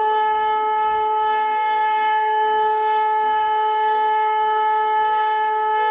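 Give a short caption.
E57 electromechanical siren sounding the 'Feueralarm' test signal.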